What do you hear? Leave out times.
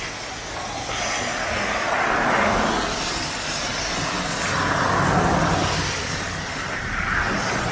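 Road traffic: cars passing one after another.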